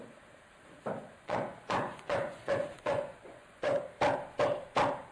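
A series of sharp, loud knocks, like hammer blows, about two and a half a second, starting about half a second in with a short break midway. Each knock rings briefly.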